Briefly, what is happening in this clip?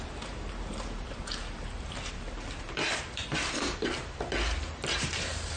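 Fresh leafy vegetables picked up and torn apart by hand.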